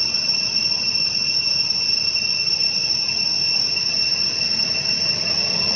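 Cicadas droning in a steady, unbroken high-pitched whine over a constant low rumble.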